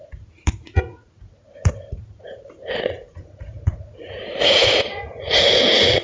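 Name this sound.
clicks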